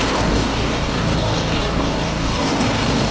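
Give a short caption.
Small gasoline engine of an Urban SMV70 branch logger running under load while the machine chops white oak boards into chunks, with a rapid clatter of cutting and chunks knocking through the chute.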